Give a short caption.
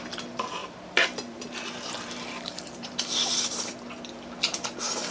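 Close-up eating sounds.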